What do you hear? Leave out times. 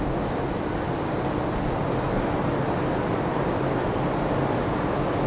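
Insects, crickets, trilling in one steady high unbroken tone over an even low background hum.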